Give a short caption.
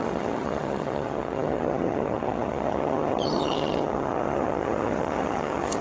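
Ocean waves rushing in and washing back in slow swells, with a few short bird calls over them.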